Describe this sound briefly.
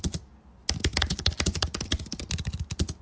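Fast keyboard typing: a quick run of keystrokes.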